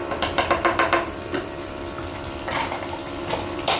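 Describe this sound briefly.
Omelette egg mixture frying in hot oil in a pan, a steady sizzle.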